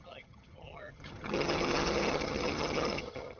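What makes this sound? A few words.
anchor chain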